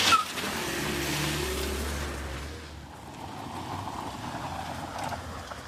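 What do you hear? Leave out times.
Truck and pickup engines working up a steep climb. A loaded pickup drives past close by.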